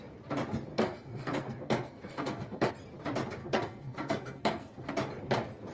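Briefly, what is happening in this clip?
Hand-pumped blacksmith's forge bellows worked by its long overhead lever.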